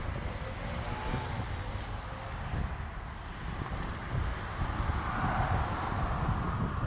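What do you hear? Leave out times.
Wind buffeting the microphone of a camera moving along a street: a steady low rumble that swells and eases, with road traffic sounds mixed in.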